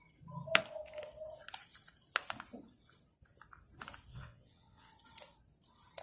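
Cloth pants being handled and shifted about: fabric rustling, with scattered sharp clicks and knocks, the loudest about half a second in.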